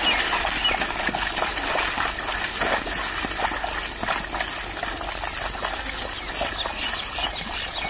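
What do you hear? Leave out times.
A pair of bullocks and a wooden plough wading through a flooded paddy, with the wet mud and water sloshing and splashing.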